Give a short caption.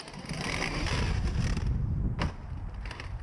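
Traxxas X-Maxx electric RC monster truck driving on skatepark concrete.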